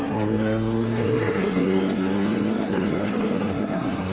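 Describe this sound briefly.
Motorcycle engines in slow traffic, running steadily at low speed.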